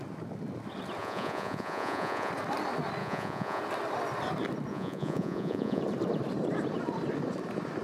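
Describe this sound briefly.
Wind buffeting the microphone outdoors.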